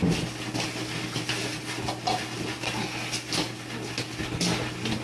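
Irregular small clicks and crunches from cats at plates of dry kibble, over a steady low hum.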